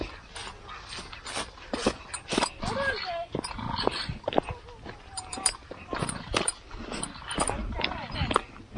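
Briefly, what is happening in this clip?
Footsteps through grass and knocks from a hand-held camera, many short irregular clicks over a low rumble.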